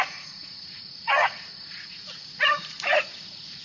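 Beagles barking as they run a rabbit's trail: about five short, separate barks at uneven gaps.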